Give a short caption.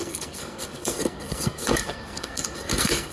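Sharp clicks, taps and rustles of a dashcam's box and accessories being handled and unpacked.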